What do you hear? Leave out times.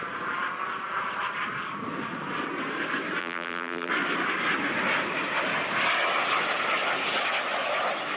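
Aermacchi MB-339 jet's Rolls-Royce Viper turbojet as the aircraft flies a display pass.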